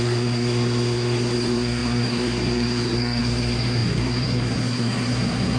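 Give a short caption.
Large vibratory loader table running: a steady, even hum with the mass of cylindrical parts on it rattling against each other and the side rail as they recirculate and feed toward the exit track, with a thin steady high tone above.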